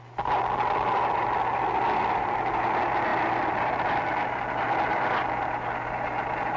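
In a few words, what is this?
roar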